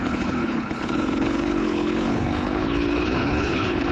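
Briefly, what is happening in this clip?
Off-road dirt bike engine running steadily under way.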